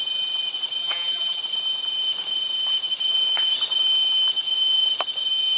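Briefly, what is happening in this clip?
Rainforest insect chorus: several steady, high-pitched whines at different pitches sounding together, one of them pulsing rapidly.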